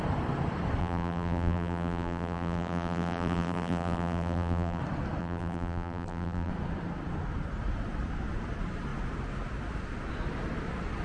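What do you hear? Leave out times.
Road traffic on a city street: a steady rumble of passing engines and tyres.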